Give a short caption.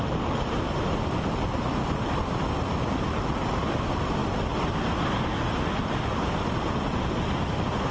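Wind rushing over a wing-mounted microphone, mixed with the drone of a Van's RV-12's Rotax four-cylinder engine in flight and on a low approach.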